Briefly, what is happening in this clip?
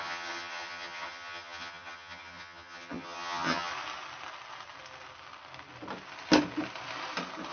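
Bread slices frying on a hot tawa with a faint sizzle, broken by a few soft knocks and taps as the top slices are set down and pressed flat.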